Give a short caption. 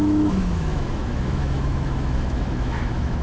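BMW M30B35 straight-six with individual throttle bodies, heard from inside the E28's cabin, accelerating through the gears.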